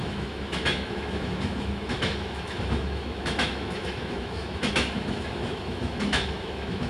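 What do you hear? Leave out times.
Train running along the track.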